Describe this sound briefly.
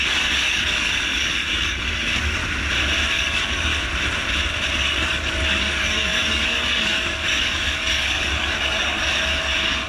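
Wind rushing over the microphone of a motorcycle cruising at highway speed, with the bike's engine humming steadily underneath; the engine note shifts in pitch a few times.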